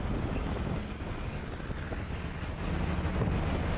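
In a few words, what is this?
wind noise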